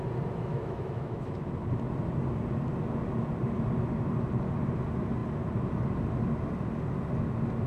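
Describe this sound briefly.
Road and engine noise heard inside a moving car: a steady low rumble and hiss.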